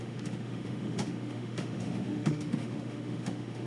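Typing on a computer keyboard: irregular, scattered keystroke clicks, over a steady low background hum.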